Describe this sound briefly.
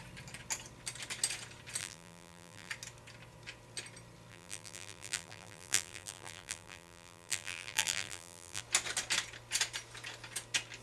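Small metal brake parts of a 1/5-scale RC car clicking and clinking as they are fitted together by hand: many light, irregular clicks.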